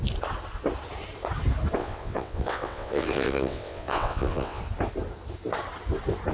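Distant fireworks going off in an irregular string of sharp pops and bangs, a couple of reports a second, with voices faintly in the background.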